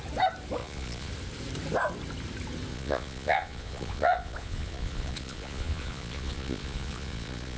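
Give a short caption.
A dog giving short, high barks, about ten of them at irregular intervals, over water sloshing and lapping around someone wading chest-deep.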